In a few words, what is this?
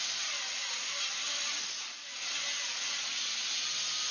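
angle grinder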